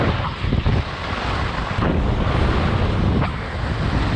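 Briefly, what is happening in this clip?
Wind buffeting the microphone of a camera moving down a ski slope.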